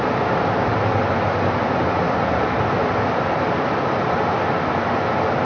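Steady engine and road noise heard inside a city bus on the move.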